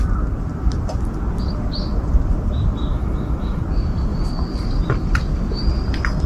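Eurasian tree sparrow pecking and cracking seeds in a wooden feeder tray: scattered sharp little clicks. Faint thin, high bird chirps run through the middle and later part, over a low outdoor rumble.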